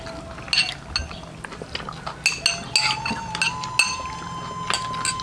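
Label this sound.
cutlery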